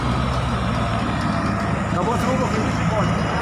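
Engine of an off-road 4x4 vehicle running steadily at low revs, an even low rumble.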